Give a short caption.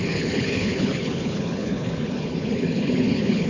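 ČD class 380 electric locomotive pulling away.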